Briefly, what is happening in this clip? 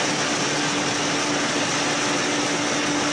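Feed pellet line machinery running: a steady, loud mechanical drone with a constant hum and a high hiss, from the line's electric motors and pellet mill at work.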